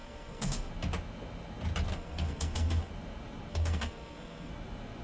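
Computer keyboard being typed on: separate keystrokes in short runs of two or three, over a low steady hum.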